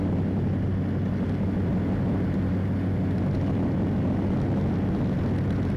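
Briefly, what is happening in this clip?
Engine and pusher propeller of a North Wing ATF ultralight trike running at low power.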